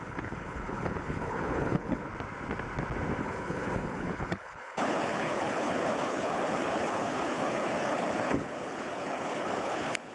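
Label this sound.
river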